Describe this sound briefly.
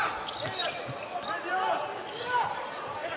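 Court sound from a basketball game: the ball bouncing and many short sneaker squeaks on the hardwood floor, over a murmuring crowd.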